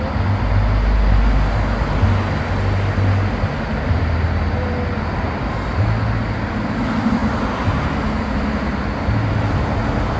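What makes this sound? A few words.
ambient noise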